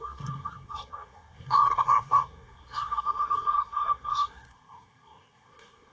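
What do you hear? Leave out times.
Local zebra dove (perkutut) singing.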